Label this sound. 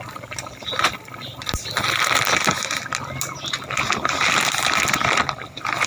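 plastic bag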